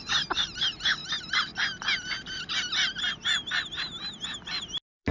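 A rapid series of short, high, wavering animal chirps, about four a second, cutting off suddenly about five seconds in.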